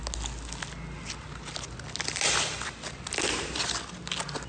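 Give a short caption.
Hands squeezing and stretching glossy slime: sticky pops and crackles.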